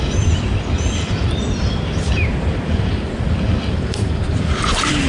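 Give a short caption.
Wind rumbling on the microphone.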